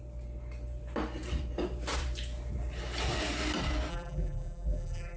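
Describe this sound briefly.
Metal fork clinking and scraping on an empty plate.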